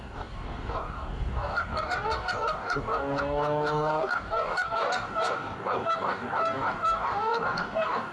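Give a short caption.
Canada geese honking.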